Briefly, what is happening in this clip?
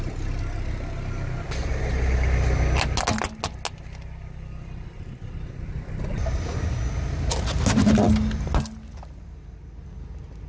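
Car tyre rolling slowly over objects on asphalt over a low engine rumble, with sharp cracks and snaps as plastic items break and squash.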